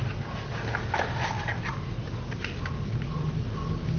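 Cardboard phone packaging being handled: faint scrapes, rustles and a few light taps as a white inner box lid and cardboard insert are lifted out, over a steady low hum.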